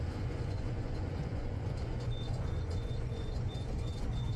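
Goods truck driving, heard from inside the cab: a steady, loud run of engine and road noise. About two seconds in, a short high beep starts repeating about three times a second.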